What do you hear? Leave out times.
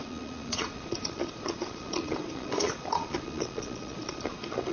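Close-miked chewing of a large mouthful of cracker and banana, with irregular wet smacks, clicks and crunches, and a few short low hums.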